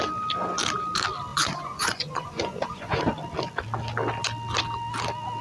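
Close-miked chewing of bakso: irregular wet mouth clicks and smacks, several a second.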